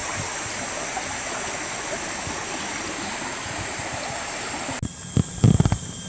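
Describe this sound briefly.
Shallow rocky stream running, a steady rushing hiss.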